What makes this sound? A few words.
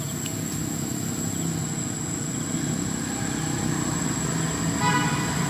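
ambient noise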